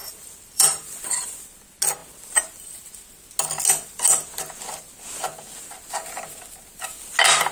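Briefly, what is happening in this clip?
Small steel bars clinking and knocking on a steel worktable as they are set down and shifted by hand, laid out for a mosaic damascus billet.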